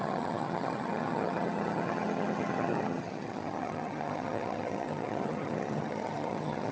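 Fishing boat's diesel engine running as the vessel moves slowly along the wharf, with water splashing from its side discharge into the harbour. The engine's steady hum drops away about a third of the way in, and the whole sound falls off near the end as the boat passes.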